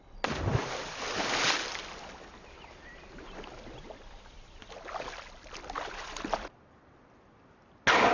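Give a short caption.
Night insect chorus.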